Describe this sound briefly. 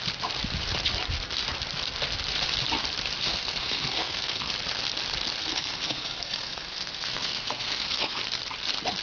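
Garden-hose water spraying and spattering on stone paving in a steady hiss full of small splashes, with a dog biting and lapping at the jet.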